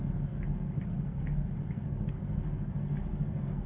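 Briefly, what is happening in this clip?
The underfloor diesel engine of a Class 156 diesel multiple unit idling steadily while the train stands at a platform, a low even hum heard inside the carriage.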